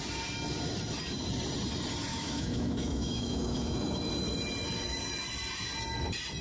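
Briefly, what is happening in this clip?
Norfolk Southern freight train rolling past close by, its wheel flanges squealing high against the rail over a steady rumble of wheels and clicking over rail joints.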